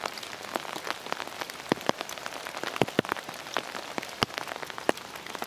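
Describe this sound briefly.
Rain falling on an umbrella held right by the microphone.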